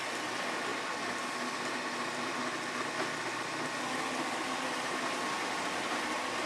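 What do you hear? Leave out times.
iRobot Roomba S9+ robot vacuum running: a steady motor whine over a whirring hiss.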